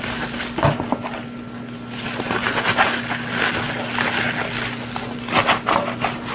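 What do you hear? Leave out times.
Plastic bags and bubble wrap rustling and crinkling as packed parts are handled in a cardboard box.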